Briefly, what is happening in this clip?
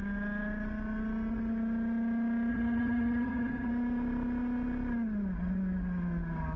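Onboard sound of a racing kart's two-stroke engine at full throttle, its high-pitched note climbing slowly as it pulls along a straight.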